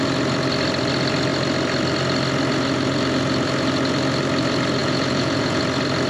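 John Deere 7200R tractor's six-cylinder turbo diesel engine idling steadily while it warms up, freshly restarted.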